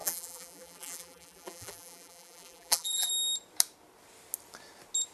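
Keysight U1241B handheld multimeter beeping as its rotary function dial is turned: a high beep of under a second about three seconds in, and a short one near the end, among a few clicks of the dial.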